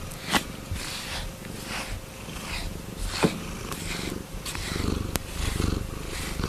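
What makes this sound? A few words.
cat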